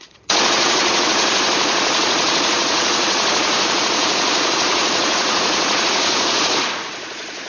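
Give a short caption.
Gunshots.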